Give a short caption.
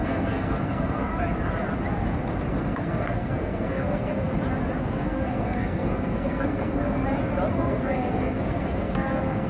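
Steady cabin noise of an Airbus A321 airliner descending on approach: a constant rumble of engines and airflow, with voices in the cabin.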